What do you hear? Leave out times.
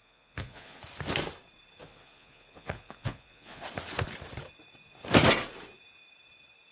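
A person rummaging through belongings by hand: light knocks and clicks and bursts of rustling.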